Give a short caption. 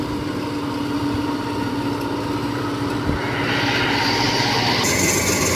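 Engine of a small tracked rice-carrier running steadily as it crawls through deep mud with a load of rice sacks, its tracks clogged so it steers poorly.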